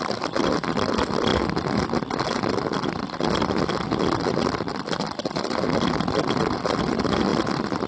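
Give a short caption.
Wind rushing and buffeting over a bike-mounted camera's microphone on a fast road-bike descent, mixed with tyre noise on rough, cracked asphalt. A steady rush that flutters up and down in level throughout.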